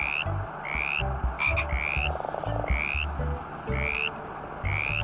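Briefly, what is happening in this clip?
Animal calls.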